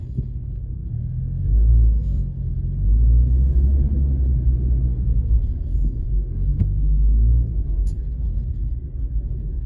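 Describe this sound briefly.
Off-road 4x4's engine and drivetrain rumbling, heard inside the cabin while driving over sand dunes. The engine note wavers up and down.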